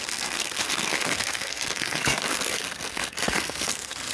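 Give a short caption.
Plastic packaging crinkling and rustling as it is handled close to the microphone, full of small crackles.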